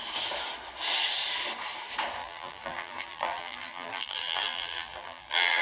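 Rustling handling noise from a handheld camera being carried while walking, in uneven swells with a few soft knocks.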